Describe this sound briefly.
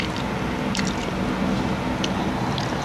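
A person chewing food close to the microphone.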